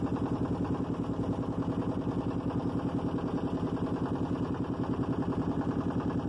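Motorboat engine running steadily with a fast, even chugging beat.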